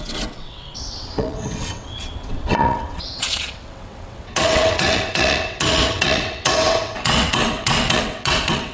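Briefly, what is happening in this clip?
Hammer striking a steel pin punch to drive rusted pins out of an old stapler clamped in a bench vise: fast runs of sharp metallic blows.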